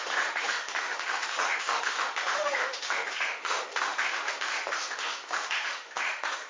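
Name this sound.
applause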